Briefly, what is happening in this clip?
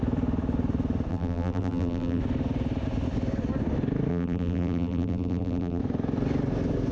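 Dirt bike engine running at low, fairly even revs.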